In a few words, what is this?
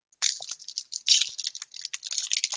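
foil wrapper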